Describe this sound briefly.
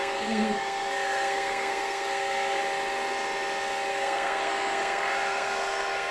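Small electric motor of a cordless handheld blower running with a steady whine, its nozzle directed into a cluster of Japanese honey bees.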